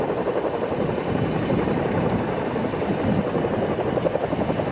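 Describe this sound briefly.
CH-47 Chinook tandem-rotor helicopter in low flight and hover, its two rotors beating with a rapid, steady chop.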